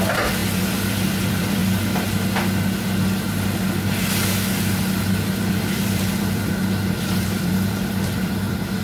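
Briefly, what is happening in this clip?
Chicken livers sizzling in a frying pan on a gas burner, a steady sizzle throughout.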